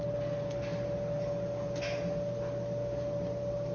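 A hook pick working the pin tumblers of an Ace 50mm laminated padlock under tension from a wrench, giving a few faint clicks, the clearest about two seconds in. Under the clicks runs a steady electrical hum.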